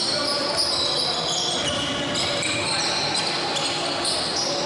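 Basketball game in play in a large sports hall: the ball bouncing on the court, short high squeaks coming and going, and voices calling out, all mixed together without a pause.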